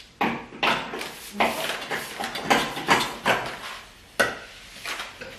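Metal curtain rod carrying a roll of backdrop paper being set into its wall brackets: a run of irregular knocks, clinks and paper rustles, with one sharper knock about three-quarters of the way through.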